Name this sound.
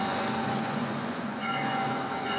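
church bell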